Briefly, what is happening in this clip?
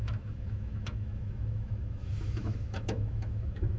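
Metal wrenches working bolts on a steel rack mount: many sharp, irregular clicks and taps of metal on metal, over a steady low hum.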